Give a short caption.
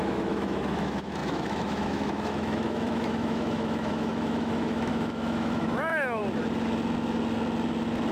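John Deere 650 compact diesel tractor running steadily under load while pulling a bush hog rotary cutter through heavy overgrowth.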